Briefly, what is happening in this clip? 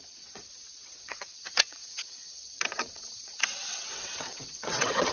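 Scattered clicks and knocks of a wooden drill-guide jig and its steel drill guide being handled and repositioned on a timber beam.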